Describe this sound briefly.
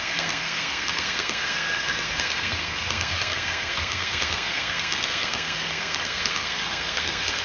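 N scale model passenger train running on the layout's track: a steady hiss of small metal wheels rolling on rail, with light irregular clicking over the rail joints.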